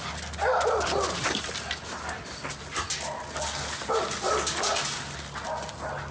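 A dog barking and yipping in short bursts during a play chase between a German shepherd and a Scottish deerhound, the loudest burst about a second in and more following every second or so.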